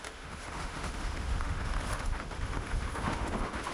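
Mountain bike descending a dirt trail: a steady rush of wind buffeting the camera microphone, with tyre noise and irregular clicks and knocks of the bike rattling over the ground.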